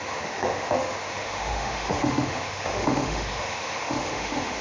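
Chicken pieces cooking in oil in a kadai, with a steady low hiss and a few sharp clicks and knocks of a utensil against the pan. There is a low rumble of handling about a third of the way in.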